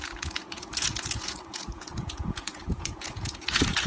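Plastic packaging crinkling as a new laptop hard drive is handled and unwrapped from its bag, with irregular small clicks and rustles that get busier near the end.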